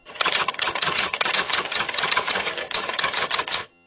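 Typing sound: a rapid, irregular run of sharp key clacks, about five a second, that stops abruptly just before the end.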